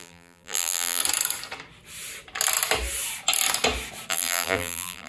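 A ratchet wrench clicking in five short runs of strokes, with a few dull knocks between them.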